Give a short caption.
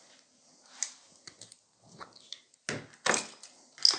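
Nail gel jars and a lid being handled on a table.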